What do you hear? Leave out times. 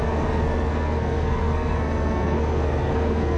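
Car engine running steadily under load on an uphill road, with tyre and road rumble.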